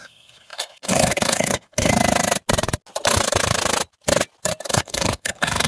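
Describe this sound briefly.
A hammer beating a laser-welded 2 mm stainless steel test piece clamped in a bench vise, bending it to test the weld's strength.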